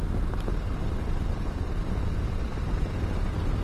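Harley-Davidson Street Bob's Milwaukee-Eight 114 V-twin engine running steadily at cruising speed, a low, even rumble mixed with road and wind noise.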